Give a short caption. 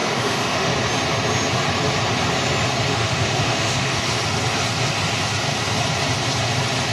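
Mi-24 helicopter's turboshaft engines spooling up at start-up.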